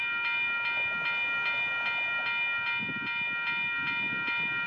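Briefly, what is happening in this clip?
Railroad crossing bell ringing rapidly and steadily as the approaching Amtrak Pacific Surfliner rumbles closer.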